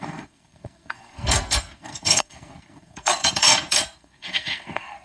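Cutlery and dishes clinking and clattering off to the side, in several short bursts, the loudest a little past the middle.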